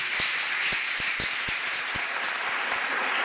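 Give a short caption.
An audience breaking into loud, sustained applause that starts abruptly and stays even.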